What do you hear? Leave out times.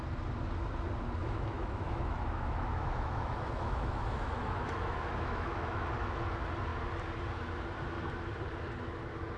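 Steady rumble of wind and road noise on a bicycle-mounted camera riding along a city road.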